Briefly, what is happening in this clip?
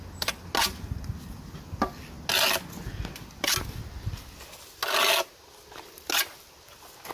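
Bricklayer's steel trowel scraping and clinking against mortar and brick in a series of short, irregular strokes.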